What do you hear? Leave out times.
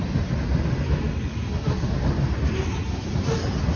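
Freight train of covered grain hopper cars rolling past close by: a steady low rumble of steel wheels on rail.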